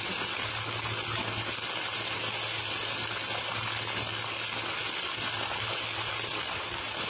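Clear plastic roasting bag rustling and crinkling as gloved hands twist and tie it shut, over a steady rushing hiss and a low hum.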